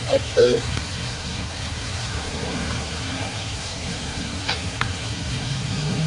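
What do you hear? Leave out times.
Samoyed puppy whimpering.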